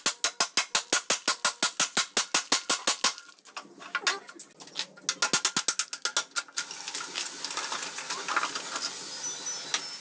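Socket ratchet wrench clicking fast and evenly, about eight clicks a second, for nearly four seconds as a bolt at the swingarm pivot is spun out, then a shorter run about five and a half seconds in. Fainter scraping and handling of metal parts follows.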